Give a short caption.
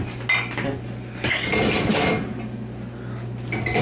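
Kitchen utensils clinking and scraping against dishes in several short clatters, over a steady low hum.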